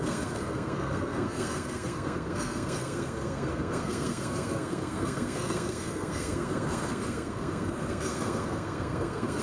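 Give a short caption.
Loaded coal hopper cars of a freight train rolling past: a loud, steady rumble and rattle of steel wheels on rail.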